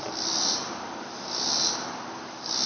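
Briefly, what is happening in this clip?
Insect chorus in summer woods.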